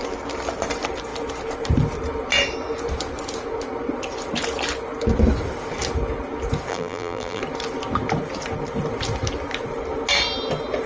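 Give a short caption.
Buckwheat-flour batter being mixed with a spoon in a stainless steel bowl: scattered knocks of the spoon on the bowl, three of which ring out as clinks, over a steady hum.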